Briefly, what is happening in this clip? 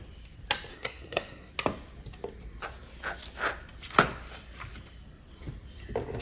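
Plastic Lego bricks clicking and clattering as they are handled and pressed together: scattered, irregular clicks.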